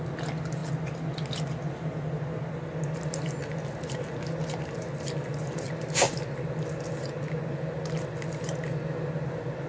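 Dog's wet mouth noises, small licking and smacking clicks scattered throughout, with one sharper click about six seconds in. A steady low hum runs underneath.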